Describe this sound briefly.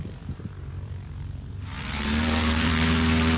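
Light single-engine taildragger's piston engine and propeller going to full power for a short-field takeoff.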